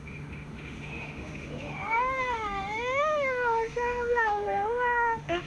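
A high-pitched, cat-like wavering call begins about one and a half seconds in and lasts about three and a half seconds. Its pitch rises and falls in smooth waves, with a couple of short breaks.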